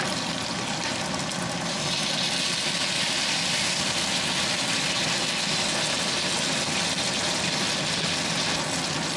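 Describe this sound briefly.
Floured eggplant pieces sizzling as they fry in oil in a pan, with stirring from a spoon.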